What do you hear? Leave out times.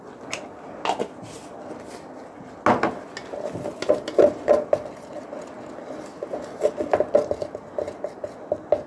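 A wooden stick stirring dye in a glass measuring jug, knocking and scraping against the glass in irregular clusters of taps and clinks.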